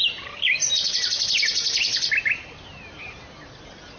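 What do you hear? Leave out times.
Songbirds singing.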